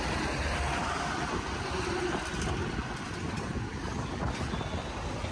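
Road traffic passing close by: a steady, noisy rumble of vehicles going by.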